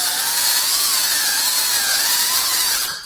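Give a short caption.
Cinewhoop FPV quadcopter's motors and propellers whining at high speed, the pitch wavering up and down with throttle.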